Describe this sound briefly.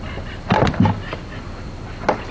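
A live pujón catfish flopping in the bottom of a wooden canoe.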